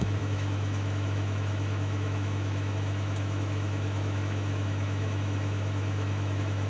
Sound effects > Objects / House appliances
Microwave turning on and running. Recorded with my phone.